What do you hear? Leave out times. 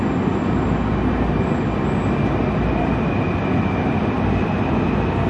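Washington Metro Breda rehab railcar running through a tunnel, heard from inside the car: a steady rumble of wheels on rail.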